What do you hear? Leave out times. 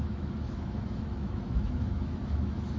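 Regional train heard from inside the passenger car while under way: a steady low rumble of the running gear with a hum, slowly getting louder as the train picks up speed.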